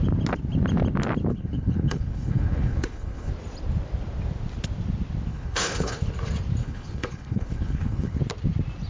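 Basketball dribbled on an outdoor hard court, with scattered sharp bounces over a low rumble, and a brief rustling burst about five and a half seconds in.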